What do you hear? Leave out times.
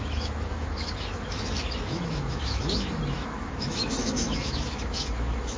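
Honeybees in flight at a hive entrance: a steady low buzzing from many bees, with single bees passing close by, their drone sliding in pitch as they go past.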